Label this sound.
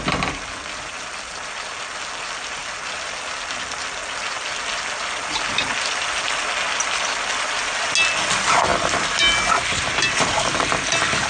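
frying food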